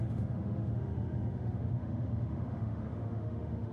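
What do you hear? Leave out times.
MAN D2866 straight-six diesel of a 2006 Neoplan Centroliner city bus idling with a steady low hum.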